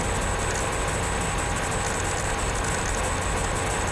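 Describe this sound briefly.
Steady room hum and noise.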